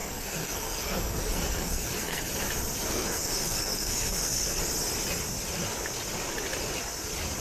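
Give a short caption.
Riding noise from a mamachari city bicycle.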